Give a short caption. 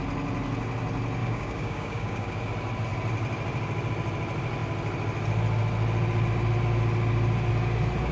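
Zetor Proxima 100 tractor's four-cylinder diesel engine running steadily under load while pulling a reversible plough, heard inside the cab.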